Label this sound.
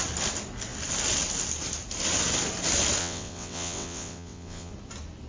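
plastic bag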